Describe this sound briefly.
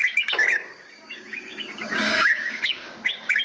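Several caged songbirds in an aviary chirping and calling over one another in a busy, unbroken run of quick chirps, with scattered sharp clicks among them.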